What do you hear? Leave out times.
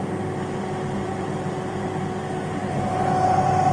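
Tefal Easy Fry & Grill air fryer running.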